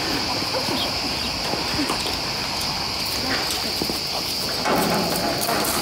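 A steady high drone of insects, with scattered soft knocks and a brief louder rustle about four and a half seconds in.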